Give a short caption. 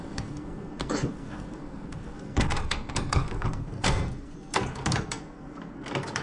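Large old-fashioned key being worked in the lock of a wooden door.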